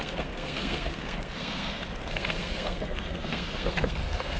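Wind rushing over the microphone of a camera moving along on a bike ride, a steady low rumble and hiss with a few faint clicks.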